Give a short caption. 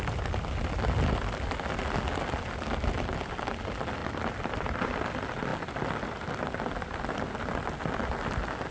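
Steady rain falling, a dense patter of drops.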